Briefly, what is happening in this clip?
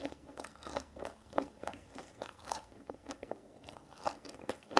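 Close-miked biting and chewing of a crispy, crumb-coated fried hot dog.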